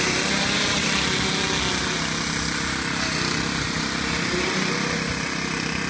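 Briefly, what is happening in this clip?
Alien 560 X8 octocopter flying, its eight brushless motors in coaxial top-and-bottom pairs spinning propellers with a steady whir made up of several motor tones.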